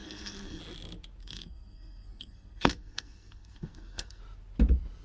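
Milwaukee Fuel brushless cordless driver spinning bolts home on a differential case, a steady high-pitched motor whine for about three seconds that stops with a click. A dull thump comes near the end.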